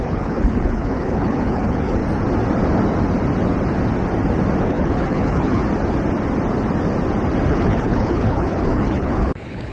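Ocean surf breaking on a rocky shore below, a steady rushing mixed with wind on the microphone. About nine and a half seconds in, it drops abruptly to a quieter hiss.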